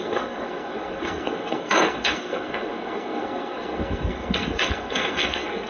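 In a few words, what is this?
plate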